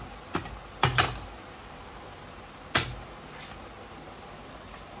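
Crankshaft being pressed and seated into its bearing in a TVS Star Sport engine crankcase half: a few short metallic knocks and clunks, the loudest a close pair about half a second in and another about two and a half seconds in.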